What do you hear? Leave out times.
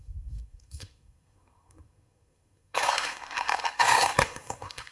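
Hands working sticky slime and soft clay: irregular bursts of wet crackling and squishing, mixed with sharp clicks, with short silences between the bursts.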